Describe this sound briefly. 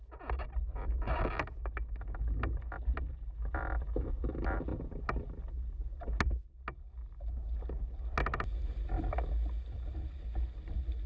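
Water slapping and rushing along the hull and outrigger float of a Eureka sailing canoe moving fast in a strong breeze, over a heavy rumble of wind on the microphone.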